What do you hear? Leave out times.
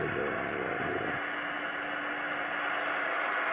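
Cobra 29 LTD CB radio's speaker giving out steady receiver static with a low hum under it, the squelch open on an empty channel.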